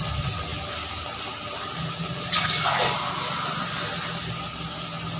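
Spiced vegetables and mustard masala sizzling steadily in a kadai over the gas flame, as an even hiss, with a brief swell about two and a half seconds in.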